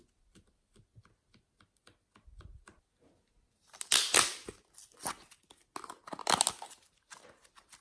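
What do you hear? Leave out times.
Close-up handling of glossy slime and clay.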